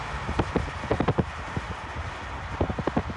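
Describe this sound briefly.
Wind buffeting the phone's microphone in many irregular low thumps, over a steady broad rumble.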